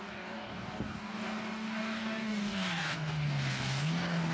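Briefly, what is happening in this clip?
A rally car's engine at speed, approaching and growing steadily louder over road noise.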